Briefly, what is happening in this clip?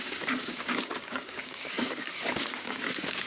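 Mountain bike descending a rocky dirt trail at speed: tyres rattling and knocking over rocks and roots, with clatter from the chain and frame, in a continuous run of quick knocks.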